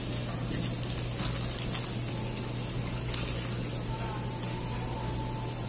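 Clear cellophane wrapper crinkling in short crackles as it is pulled off a box of chocolates, then the box being handled, over a steady low background hum.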